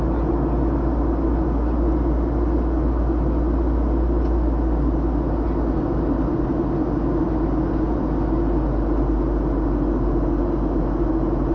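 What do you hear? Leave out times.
Cabin noise of a Boeing 737-800 in flight: the steady drone of its CFM56 turbofan engines and the airflow over the fuselage.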